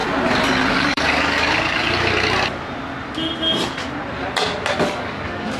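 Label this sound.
steel utensils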